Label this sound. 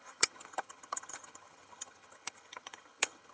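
hex driver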